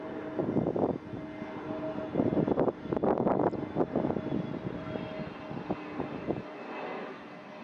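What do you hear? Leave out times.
Airbus A320neo airliner with CFM LEAP-1A turbofans, descending on approach with gear down and passing low overhead: a continuous jet roar carrying steady engine tones that slowly fall in pitch as it goes over.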